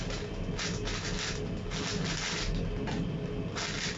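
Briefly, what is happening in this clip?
A plastic 5x5 speed cube being turned fast by hand.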